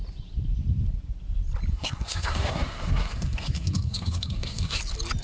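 Water splashing as a bass thrashes and is scooped up in a landing net and lifted out of the lake, starting about one and a half seconds in with a burst of splashes and then sharper dripping and flapping sounds. A steady low rumble runs underneath.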